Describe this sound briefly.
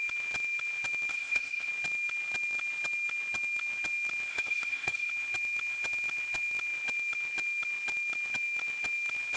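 NOAA-19 weather satellite's APT image signal, FM-demodulated from an RTL-SDR receiver: a steady high tone over hiss, the 2.4 kHz image subcarrier. The signal is clear and strong.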